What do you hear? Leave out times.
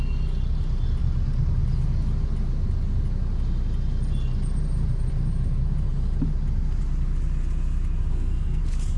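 Steady low rumble of city road traffic and the car's own engine, heard from inside a car.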